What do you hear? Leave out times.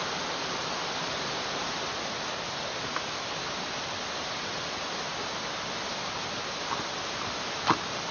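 Steady rush of flowing stream water, with a few sharp clicks and knocks.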